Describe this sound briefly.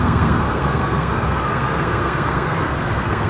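Steady thunderstorm noise: an even rushing hiss over a continuous low rumble.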